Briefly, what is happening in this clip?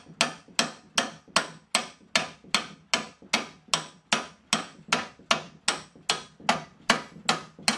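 Hammer driving a black suspension bushing into the eye of a steel lower control arm on a wooden bench.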